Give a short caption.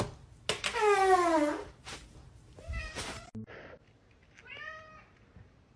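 Plastic litter box clattering and scraping as it is handled.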